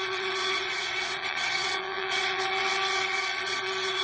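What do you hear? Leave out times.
A machining spindle on a parallel-kinematic robot spinning up.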